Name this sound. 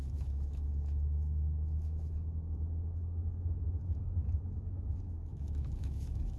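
car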